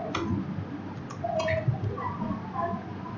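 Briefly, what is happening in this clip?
Computer mouse and keyboard clicks.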